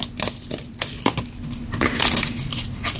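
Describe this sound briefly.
Holographic adhesive vinyl being peeled off its paper backing by hand while weeding a cut decal: irregular soft crackles and crinkles as the film lifts away.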